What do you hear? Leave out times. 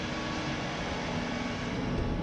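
John Deere 9RX 640 track tractor's diesel engine running steadily under load while pulling a tillage tool.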